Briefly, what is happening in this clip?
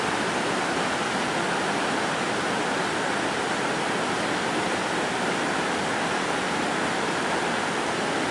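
A rocky mountain brook rushing and cascading over boulders in a steady, full rush.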